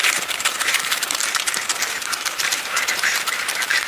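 Small scissors snipping through gasket paper to cut out a homemade gasket: a quick run of small crisp snips with crinkling of the paper.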